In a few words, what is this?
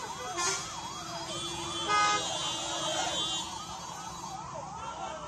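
siren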